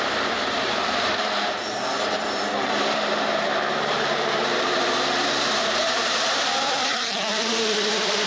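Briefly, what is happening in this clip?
Rally cars at full throttle. A Peugeot 107 rally car's small engine revs up and drops back several times through gear changes as it passes.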